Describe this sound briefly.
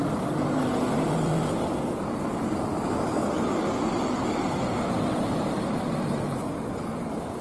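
Coach bus engine running as the bus manoeuvres, over steady outdoor traffic noise.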